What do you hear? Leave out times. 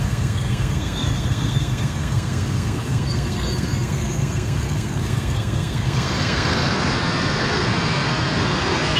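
Traffic noise from a dense jam of motorbikes and cars: a steady low rumble of engines.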